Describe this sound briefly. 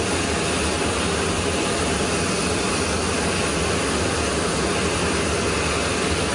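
Steady jet-turbine noise from a parked C-17 transport aircraft, a constant, unbroken whine and rush.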